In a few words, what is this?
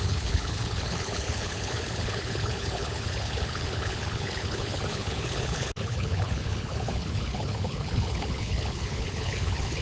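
stream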